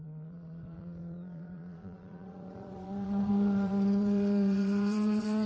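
Rally car engine at full throttle, its pitch climbing steadily as the car accelerates. It becomes much louder about two and a half seconds in as the car passes close, with a hiss of gravel from the tyres near the end.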